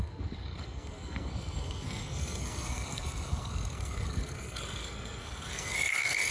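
Electric RC car (Tamiya TT02 chassis) driving on asphalt, its motor and gears whining faintly at a distance, then louder in a rush as it passes close by about five and a half seconds in. With the pinion gear reset, the drivetrain is sounding a whole lot better, without the earlier grinding.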